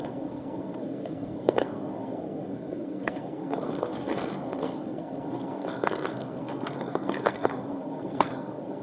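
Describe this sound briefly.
Natural slate being bitten and chewed right at a clip-on microphone: a few sharp cracks.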